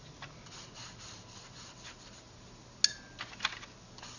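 Wet watercolour brush stroking across cold-press watercolour paper: a run of soft, scratchy brushing strokes. A sharp click with a short ringing tone about two and a half seconds in.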